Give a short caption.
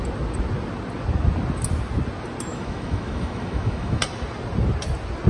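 Scattered metallic clicks and clinks as a wrench works the turbocharger's mounting bolts on a diesel engine.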